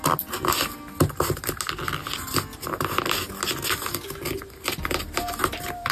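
Paper and card being handled: rustling, crinkling and light scraping with many small irregular taps, and a sharper tap about a second in and another near the end.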